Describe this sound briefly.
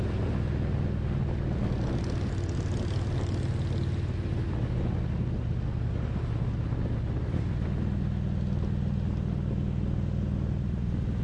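Harley-Davidson Road Glide's V-twin engine running steadily at road speed, its low exhaust note shifting slightly in pitch a few times as the throttle changes, with wind rush on the microphone.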